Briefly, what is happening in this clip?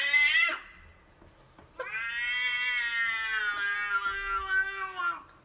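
A cat yowling in two long, drawn-out meows.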